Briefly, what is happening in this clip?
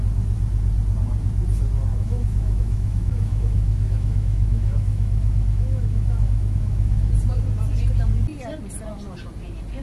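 Wind buffeting a smartphone microphone on the deck of a moving river cruise ship.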